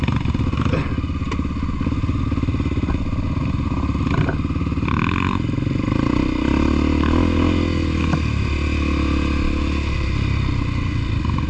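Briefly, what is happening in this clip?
Trail motorcycle engine running under way on a rough dirt track.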